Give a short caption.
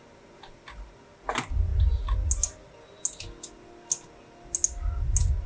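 Computer mouse clicking: about a dozen sharp, light clicks scattered irregularly.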